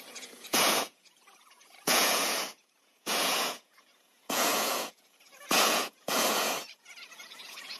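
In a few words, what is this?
balloon burner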